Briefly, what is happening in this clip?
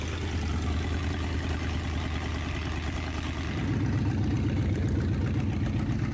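Ford Gen 1 Coyote 5.0 L V8 running steadily just after its first test start.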